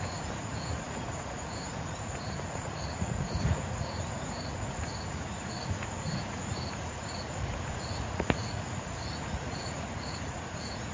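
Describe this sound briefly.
Insects calling.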